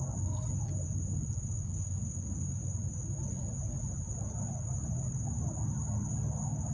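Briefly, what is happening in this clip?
Crickets trilling in a steady high-pitched night chorus, with a low hum underneath.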